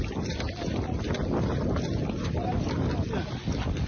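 Wind buffeting and handling noise on a phone's microphone, a loud, uneven rumble with scattered crackles, as the phone is carried on foot with its camera pointed at the ground.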